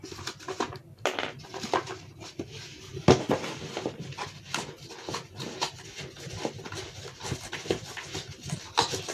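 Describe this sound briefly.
Cardboard packaging being handled by gloved hands: scattered rubbing, scraping and small clicks, with a few sharper knocks.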